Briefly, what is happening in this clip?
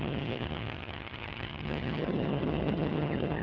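Wind rushing over the microphone and skis hissing across packed snow during a fast downhill run.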